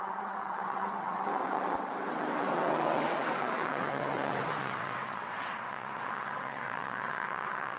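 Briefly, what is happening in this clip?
A motor vehicle passing on the road.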